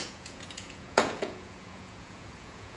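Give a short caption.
Scattered scratches and clicks of a small cutting tool slicing the tamper-seal sticker on a cardboard phone box.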